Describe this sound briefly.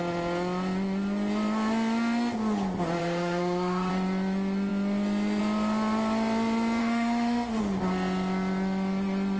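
Renault Clio race car's engine heard from inside the cabin under hard acceleration.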